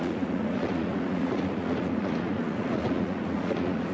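Steady stadium background noise, a dense even rumble with wind on the microphone.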